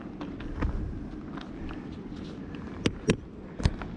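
Footsteps on gravel and camera handling: a steady low rumble with scattered clicks, and a few sharp knocks about three seconds in.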